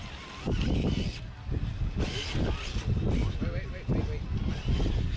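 People talking indistinctly over a low, uneven rumble on the microphone.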